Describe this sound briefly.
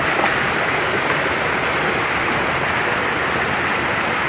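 Water rushing steadily through a flooded irrigation channel.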